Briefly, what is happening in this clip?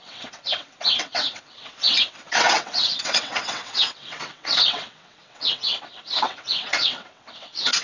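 German Shepherd puppies eating from stainless steel bowls: a stream of irregular wet smacking, chewing and lapping sounds.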